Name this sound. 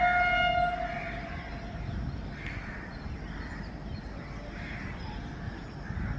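train horn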